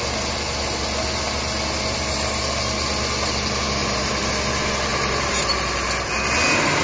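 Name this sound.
bulldozer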